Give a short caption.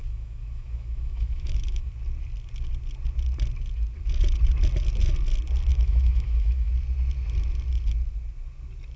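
A 4x4 driving over a rough off-road trail: a steady low rumble with scattered knocks and clunks from the vehicle.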